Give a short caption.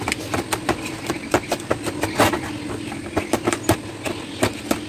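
Hands working the zipper of a soft-shell suitcase: irregular clicks, snaps and scraping as the old zipper tape is pulled and cut loose from the case's edge, over a steady low hum.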